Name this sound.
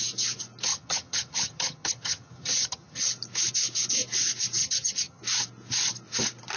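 rubbing on paper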